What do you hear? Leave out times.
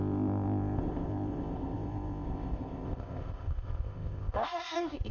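Maxi-scooter engine pulling the bike along, its pitch climbing and dropping several times as the throttle is opened and closed through the bends.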